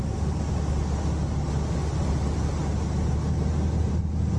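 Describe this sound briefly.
Cabin drone of a 1960 Cessna 210's propeller and six-cylinder Continental engine on final approach.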